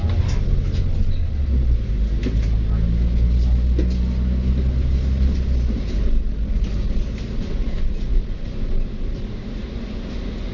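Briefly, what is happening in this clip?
Cabin sound of a moving double-decker bus: a steady low engine and road rumble, with occasional short clicks and rattles.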